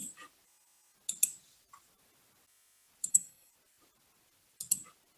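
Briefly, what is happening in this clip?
Sharp clicks from computer input as a slide's text is edited.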